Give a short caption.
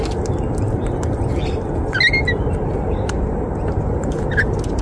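Parrots at a seed feeder giving short, shrill chirps and squawks, scattered and a few at a time.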